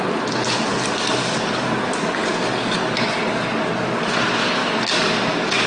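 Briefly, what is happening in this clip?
Filleting work on a plastic cutting board.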